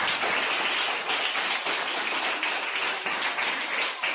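Many children clapping together in steady, continuous applause.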